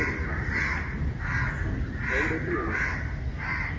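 A bird calling over and over, about six calls spaced roughly two-thirds of a second apart, over a low rumble.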